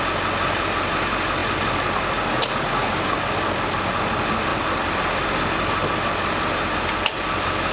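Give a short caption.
Steady traffic and engine noise around a car being fuelled at a gas pump.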